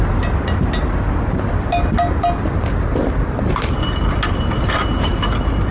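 Wood fire crackling with scattered small pops, and metal clinking as a cast-iron Dutch oven is hung on its tripod hook, with a ringing clink about four seconds in and a louder clank near the end.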